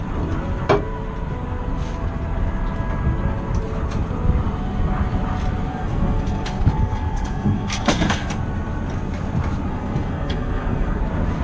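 Boat's outboard motor running steadily at low trolling speed, with a few sharp clicks and knocks on the boat, the loudest near the start and about two-thirds of the way through.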